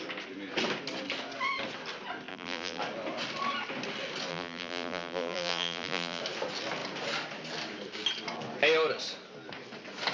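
Indistinct murmur of many voices, with scattered knocks.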